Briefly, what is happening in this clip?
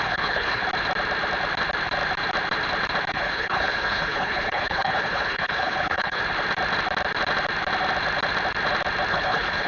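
Steady mechanical hum and hiss of the rink's background noise, unchanging throughout with no distinct knocks or voices.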